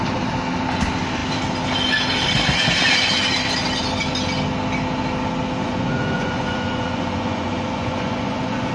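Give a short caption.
Rear-loading garbage truck's diesel engine running hard with a steady mechanical whine.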